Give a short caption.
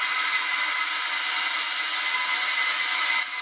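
Cordless drill running steadily with a high whine, its bit cutting into an aluminium bracket plate.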